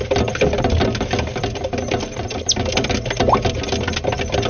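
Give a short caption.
Metal exercise wheel spinning under a running Richardson's ground squirrel: a fast, steady rattle of rapid clicks.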